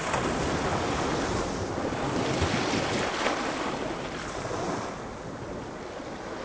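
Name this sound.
sea waves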